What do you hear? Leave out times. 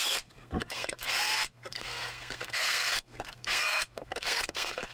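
Cordless drill-driver running in a string of short bursts, each with a rising motor whine, as a homemade triangle bit backs triangle-head screws out of a plastic plug-in socket housing.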